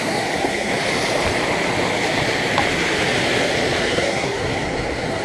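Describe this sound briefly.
Steady rush of creek water tumbling over rocks and small cascades below a waterfall.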